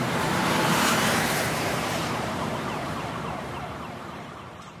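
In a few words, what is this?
traffic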